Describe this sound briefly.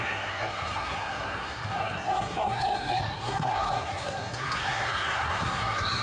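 Basketball dribbled on a hardwood court with sneakers squeaking and players and spectators calling out, echoing in a large gym.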